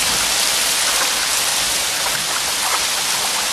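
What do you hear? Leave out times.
Heavy monsoon rain pouring down on a flooded street, with a low rumble of thunder underneath.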